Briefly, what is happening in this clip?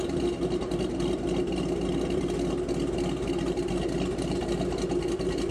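Ford Mustang GT's 4.6-litre V8 started.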